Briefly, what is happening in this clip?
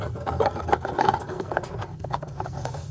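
Plastic toy dump truck pushed by hand over gritty dirt: its plastic wheels rolling and scraping.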